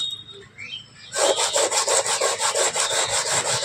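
Hands rubbing rapidly back and forth over a carved wooden panel, a rhythmic scraping of several strokes a second that starts about a third of the way in.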